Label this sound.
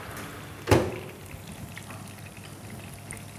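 oven door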